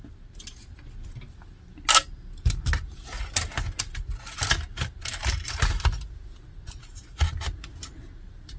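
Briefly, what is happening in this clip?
Handling noise of a router's circuit board and aluminium heatsink being fitted back into its plastic housing: scattered small clicks, taps and scrapes.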